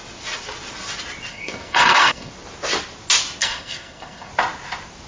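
Metal fan shroud plate and an electric radiator fan being handled and set down on a workbench: a loud clatter a little over one and a half seconds in, then several lighter knocks.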